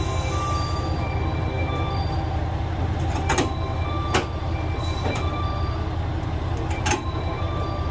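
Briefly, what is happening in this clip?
Diesel engine of a standing KTR8000-series railcar idling with a steady low rumble.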